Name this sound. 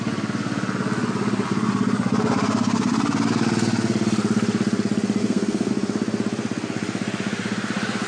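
motorcycle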